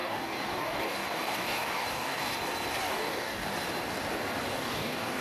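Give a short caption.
Boeing 777-200 airliner on final approach, its twin jet engines making a steady loud rushing noise with a thin high whine.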